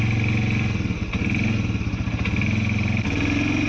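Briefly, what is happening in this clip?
ATV engine running as the quad is ridden slowly along a rough dirt trail.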